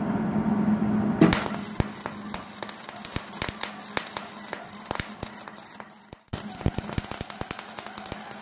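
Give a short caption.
MIG welding arc on aluminum, with argon shielding gas and aluminum wire run through a regular Hobart MIG gun without a spool gun.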